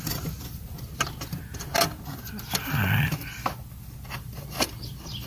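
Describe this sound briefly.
Small clicks and rattles of plastic and metal from hands working a brake light switch and its wiring plug behind the brake pedal.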